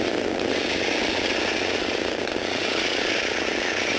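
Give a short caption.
Small electric motor driving the plastic gears of a Lego Technic robot.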